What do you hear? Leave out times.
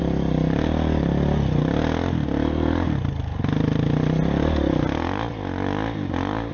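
Kawasaki KX85 two-stroke dirt bike engine being ridden, revving up and down over and over.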